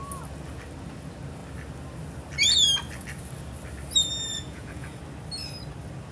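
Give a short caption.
Birds calling.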